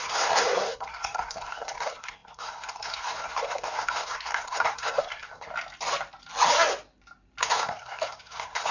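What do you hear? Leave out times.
A steel spoon scrapes and stirs thick blended bael fruit pulp against a stainless steel mesh strainer in irregular strokes, and the strained juice trickles and drips into a steel bowl below.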